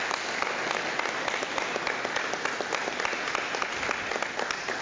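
Audience applauding: many hands clapping in a steady patter that begins to die away near the end.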